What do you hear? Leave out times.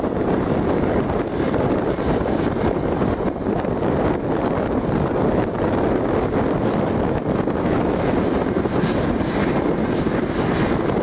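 Airbus A320-232's IAE V2500 jet engines idling with a steady, unchanging noise, mixed with wind buffeting the microphone.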